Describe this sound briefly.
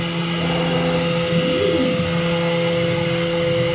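Home-built four-axis CNC router running with a steady hum and whine.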